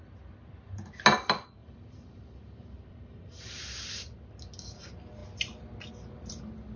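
Kitchenware clinking: two sharp clinks of a utensil against dishware about a second in, then a short hiss and several light clicks.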